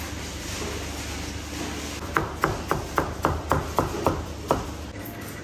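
Knife cutting slices through a watermelon wedge and striking a plastic cutting board: a quick run of about nine sharp taps, roughly four a second, starting about two seconds in.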